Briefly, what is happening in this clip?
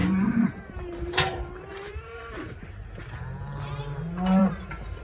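Charolais suckling calves mooing.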